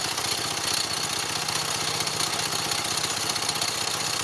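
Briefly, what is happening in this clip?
A small engine running steadily, its tone shifting a few times along the way.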